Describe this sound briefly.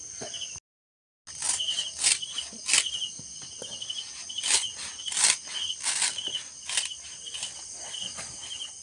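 Crisp rustling and snipping of fresh banana leaves being cut with scissors and pressed into a tray, in short sharp bursts. Under it an insect chirps steadily in regular short trills at one pitch.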